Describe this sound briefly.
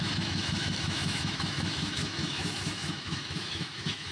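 A small engine running steadily at idle.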